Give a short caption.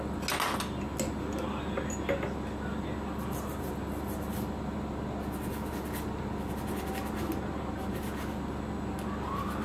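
Light clicks and clinks of small tools at a phone-repair bench while a corroded, water-damaged phone board is washed with cleaning liquid.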